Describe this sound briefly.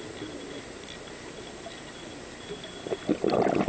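Scuba diver breathing through a regulator underwater.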